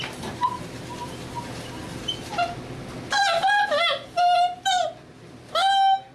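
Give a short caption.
Squawking, honking calls blown or voiced through cupped hands at the mouth, each short with a bending pitch, coming in several clusters with quieter gaps between them.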